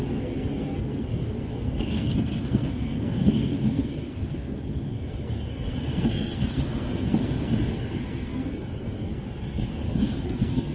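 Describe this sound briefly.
Romanian class 060-EA electric locomotive with its passenger train arriving at a station.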